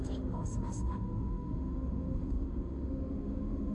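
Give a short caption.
Car cabin noise while driving on a city road: a steady engine and tyre rumble.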